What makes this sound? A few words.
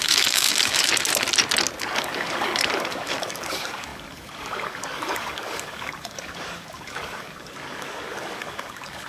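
waves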